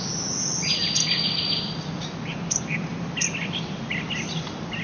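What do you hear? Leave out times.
Small birds chirping.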